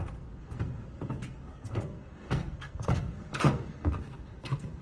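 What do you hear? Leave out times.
A dozen or so irregular knocks and clatters from work on tin roofing.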